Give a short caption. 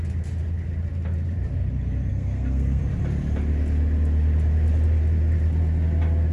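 Vehicle engine running under way.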